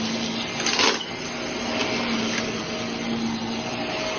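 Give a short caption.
Upright vacuum cleaner running and being pushed over carpet: a steady motor hum and rush of suction, with sharp clicks now and then.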